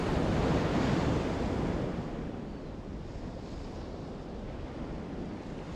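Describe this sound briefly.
Ocean surf breaking on a sandy beach.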